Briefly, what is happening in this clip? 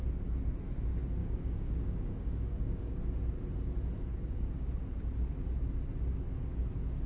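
Steady low rumble of a vessel's engine running, with several steady low hums in it.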